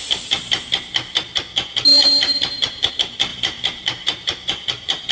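Clock ticking fast and evenly, about five ticks a second. A brief ringing tone sounds over the ticks about two seconds in.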